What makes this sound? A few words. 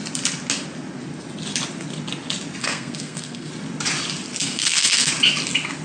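plastic wrapper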